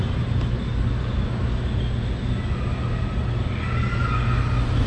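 Steady low hum over background room noise, with faint high tones about four seconds in that last about a second.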